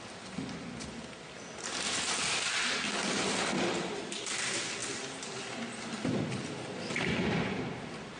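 A large board panel scraping and sliding as it is tipped over. About six and a half seconds in comes a heavy thud as a wooden chair comes down onto the floor, with a few lighter knocks after it.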